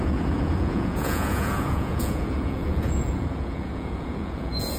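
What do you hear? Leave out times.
Toyotetsu route bus running, its engine a steady low rumble.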